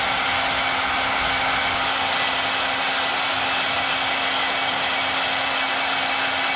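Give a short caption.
Portable band saw running steadily with a motor whine while cutting small pieces of clear plastic.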